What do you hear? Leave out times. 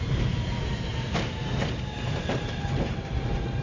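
A New York City Subway Q train pulling into the station, its wheels clacking over the rail joints while a whine from the train slides down in pitch as it slows.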